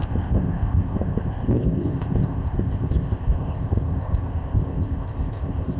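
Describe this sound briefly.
Wind buffeting the microphone on an open court, a steady low rumble.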